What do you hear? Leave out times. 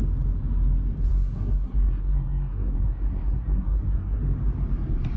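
Cabin sound of a 2006 BMW 118i's 2.0-litre four-cylinder petrol engine with automatic gearbox. It starts as steady engine and road rumble while driving.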